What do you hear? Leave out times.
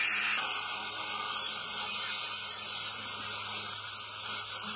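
Indian Navy HAL Dhruv helicopter running on the ground with its rotors turning: a loud steady turbine hiss over a low steady hum.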